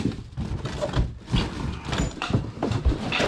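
Items being handled and rummaged through in boxes: a series of irregular knocks and clunks with rustling in between.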